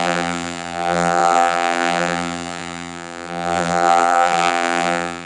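Audi RS5 engine through a Quattro GmbH sport exhaust, revved three times: each rev climbs quickly and then falls away, the last the loudest, before the sound fades out near the end.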